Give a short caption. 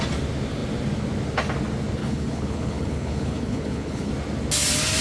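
Angle grinder with a cut-off wheel cutting through a steel tube, its motor pitch sagging and recovering as the wheel bites.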